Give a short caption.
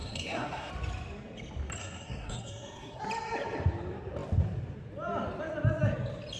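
Indistinct voices talking in a large indoor sports hall, with scattered thumps and knocks throughout.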